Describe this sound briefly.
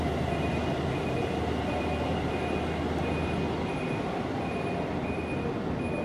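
Steady background rumble and hiss.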